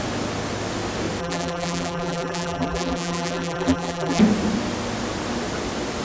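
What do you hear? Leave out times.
Steady room tone: a hiss with a low hum that fades in and out. One short, louder sound.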